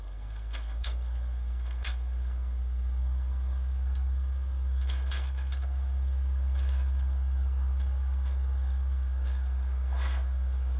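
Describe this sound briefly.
Sharp clicks and light rattles of a steel tape measure being handled against a log on the sawmill bed.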